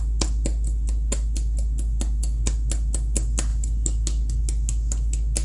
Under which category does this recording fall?
Sound effects > Objects / House appliances